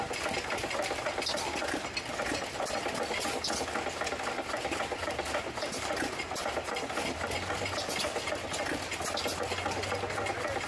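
Vintage hit-and-miss stationary gas engine with twin flywheels running, a rapid, uneven clatter of sharp clicks and pops from its valve gear and firing strokes. Near the end the clatter stops and a quieter, steadier engine hum remains.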